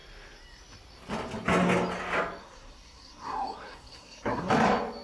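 A barbecue smoker being opened and shut as the pan of chicken goes in: two loud knocking, scraping sounds about three seconds apart. A steady pulsing insect chirp runs underneath.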